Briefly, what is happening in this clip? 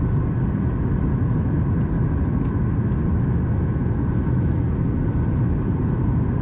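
Steady cabin noise inside a Boeing 737 MAX 8 in flight: a deep, even rumble of airflow and the CFM LEAP-1B engines, with a faint high whine on top.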